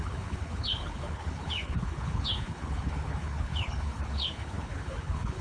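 A small songbird calling: six short, sharp chirps, each sliding down in pitch, spaced roughly a second apart, over a low steady rumble.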